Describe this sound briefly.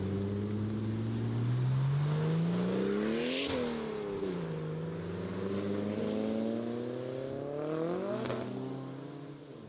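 Cars accelerating away one after another, engines revving up and dropping back through gear changes.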